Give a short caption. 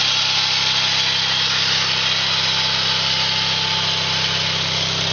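Gilson 18 hp riding mower's engine running steadily at a constant speed, without revving up or down.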